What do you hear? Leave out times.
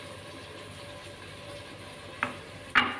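A hand squeezing and working chilli powder and fish-curry powder with a little water into a thick paste in a glass bowl, a soft wet scraping.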